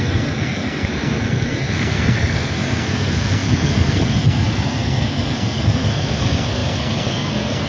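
Large plaza fountain splashing, a steady rush of falling water.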